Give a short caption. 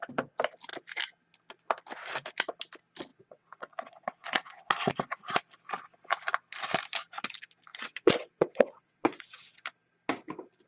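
Foil wrappers and cardboard boxes of Topps Museum Collection trading-card packs crinkling and rustling as they are handled and unwrapped, a run of irregular crackles and clicks.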